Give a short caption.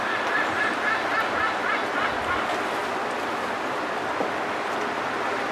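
Steady rush of a shallow salmon stream.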